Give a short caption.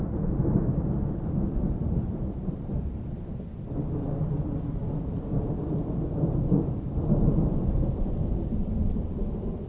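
Thunder rolling over steady rain falling on water.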